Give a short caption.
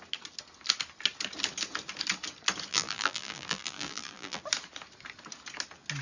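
Irregular clicking and rattling of a wire dog crate and its plastic fittings as Chihuahuas move and paw inside and a hand handles the crate.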